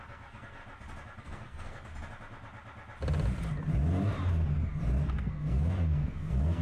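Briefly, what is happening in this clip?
Mk2 VW Golf's Weber-carburetted four-cylinder petrol engine running, just after a new carburettor base gasket has been fitted to cure the air leak that kept it from idling.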